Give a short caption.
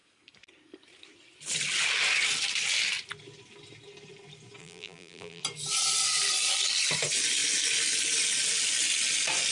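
Kitchen tap running water into a cooking pot, filling it for the beans.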